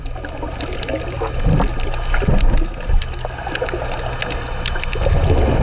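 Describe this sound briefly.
Underwater sound of a scuba diver breathing on a regulator.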